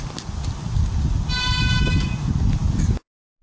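A miniature railway locomotive sounds one toot of its horn, lasting under a second, about halfway through. Under it there is a low rumble and scattered clicks, which could be train wheels on the track. The sound cuts off abruptly a little after three seconds.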